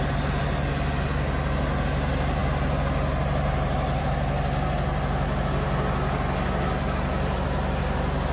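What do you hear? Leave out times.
Caltrain diesel locomotive's engine running steadily, a deep even drone that holds without change.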